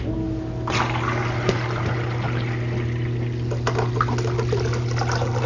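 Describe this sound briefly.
Adagio wall-mounted indoor water fountain switched on: a click.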